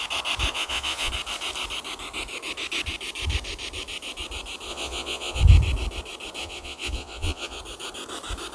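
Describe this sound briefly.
Handling noise of a handheld camera's microphone.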